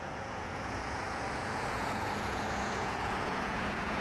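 A car approaching along the road, its engine and tyre noise growing steadily louder.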